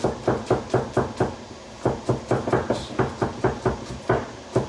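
Kitchen knife chopping on a wooden cutting board: quick, even knocks, about five a second, with a short pause about two seconds in.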